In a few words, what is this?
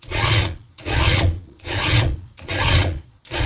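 chainsaw file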